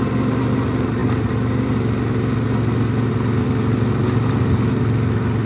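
Yamaha Ténéré 700's parallel-twin engine running steadily as the bike is ridden, a low, even drone with rushing noise over it.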